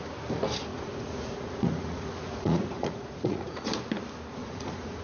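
Knocks and thumps of a car battery being handled and set down on the floor, a handful of separate knocks with the loudest a little over two seconds in, over a faint steady hum.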